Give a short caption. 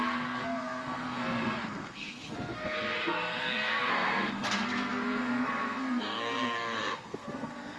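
Cattle bawling, one long call after another with hardly a break, several animals overlapping.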